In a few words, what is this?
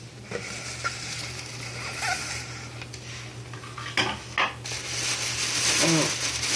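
enclosure handling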